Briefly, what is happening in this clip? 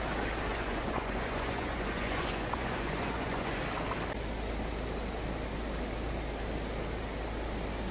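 Storm noise of rain and wind.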